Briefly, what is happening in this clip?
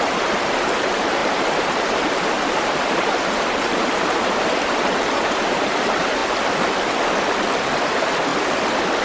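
Fast-flowing water rushing steadily over rocks, an even, unbroken rush of a river in rapids.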